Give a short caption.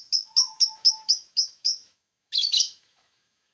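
Female lovebird calling.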